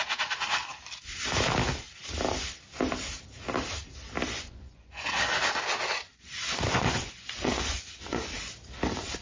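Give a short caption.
Fingers crushing and rubbing chunks of baked baking soda into a bed of powdered baking soda: gritty crunching and scraping strokes.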